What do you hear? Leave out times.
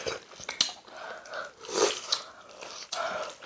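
Close-up eating sounds: chewing and biting on chicken from a pepper soup, with wet mouth noises and sips of broth from a spoon, coming in irregular clicks and short smacks.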